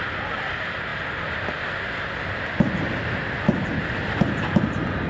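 A large ship's hull sliding down the shipyard launch ways into the water, making a loud, steady rushing, scraping noise as it is launched. A few sharp cracks sound over it in the second half.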